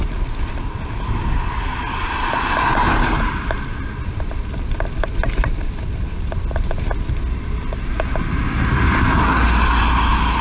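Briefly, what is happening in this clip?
Wind noise on a bicycle-mounted camera's microphone while riding, rising and falling in several swells.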